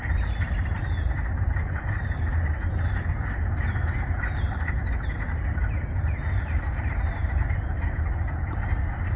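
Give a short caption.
A spring chorus of many frogs calling together.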